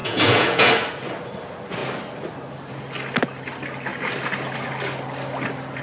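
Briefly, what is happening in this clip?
Dog moving about in a plastic kiddie pool.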